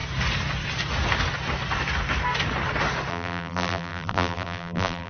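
A steady low hum with scattered knocks and clicks, and a person's brief wavering cry near the end.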